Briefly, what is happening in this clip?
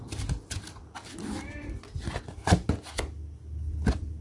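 Tarot cards being handled: a scattering of soft card clicks and taps with quiet gaps between them.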